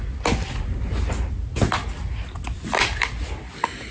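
Plastic handling noise with a few sharp clicks, the loudest about three seconds in, as the screw-on battery cap of a toy lightsaber hilt is twisted by hand and will not come loose.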